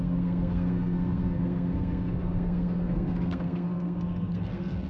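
Chairlift drive machinery running with a steady mechanical hum. Light clicks and rattles come in about halfway through as the mountain bike is hung on the lift's bike carrier.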